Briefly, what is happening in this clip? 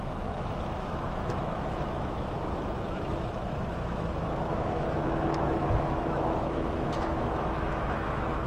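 Motor vehicle engines and traffic running steadily.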